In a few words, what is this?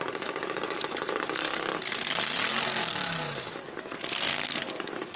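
mini bike engine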